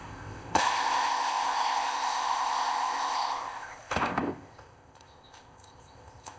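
Heat gun blowing steadily for about three seconds, switching on suddenly about half a second in and dying away, used to soften vinyl wrap so it can be folded. A brief handling sound follows as it dies away.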